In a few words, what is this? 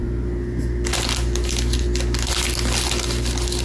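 crinkling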